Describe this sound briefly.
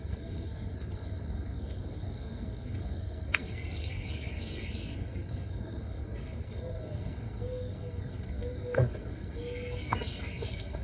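Outdoor garden ambience: a steady, high insect drone.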